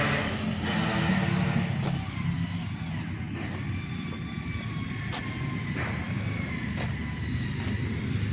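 Steady low rumble of distant engines, with a faint thin whine above it that slowly falls in pitch and a few light clicks.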